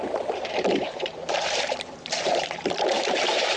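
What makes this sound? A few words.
fish splashing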